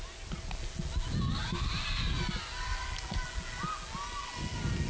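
Distant voices of softball players and spectators calling out and chattering, with a brief burst of group voices about one and a half seconds in, over a low steady rumble.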